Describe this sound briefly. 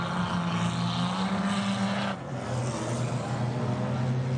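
Several enduro race cars' engines running hard on a dirt track, revving up and down as the cars race and pass one another.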